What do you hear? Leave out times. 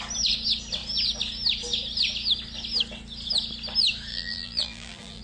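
A flock of young chicks peeping without a break.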